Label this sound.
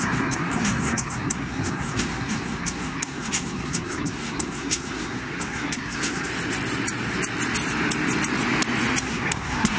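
rattle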